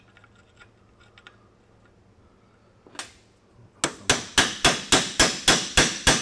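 Hammer blows on a Mac Tools RBRT extractor socket, driving it down onto a rounded-off bolt head: a rapid, even run of ringing metal strikes, about three or four a second, starting about three and a half seconds in. Before that, a few light metal clinks as the socket is set on the bolt.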